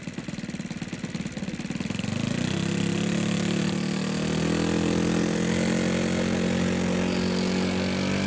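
OS 95 four-stroke model engine in a radio-controlled DH-60 Gipsy Moth, ticking over at idle with its separate firing beats audible, then opened up about two and a half seconds in to a louder, steady higher-pitched run as the model starts its take-off roll.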